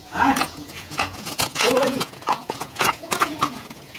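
Cut green plastic bottle crackling as hands bend and twist it, in a string of sharp clicks and snaps.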